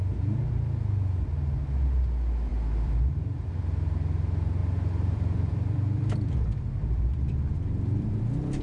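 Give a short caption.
A vehicle's engine idling with a steady low rumble, heard from inside the cabin.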